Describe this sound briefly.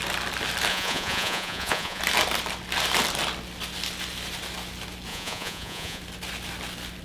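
Plastic wrapping crinkling and rustling continuously as it is pulled off a small vinyl figure by hand.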